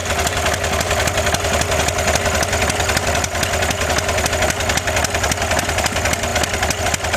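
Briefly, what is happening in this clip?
Small engine of an old hay tractor running.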